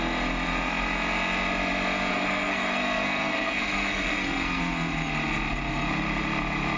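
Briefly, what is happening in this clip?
Onboard sound of a Formula First race car's air-cooled Volkswagen flat-four engine running hard at racing speed.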